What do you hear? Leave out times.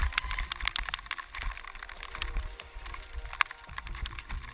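Mountain bike descending wet cobblestones, heard through a camera mounted on the bike: wind buffeting the microphone as a heavy low rumble, with the bike rattling and clattering over the stones.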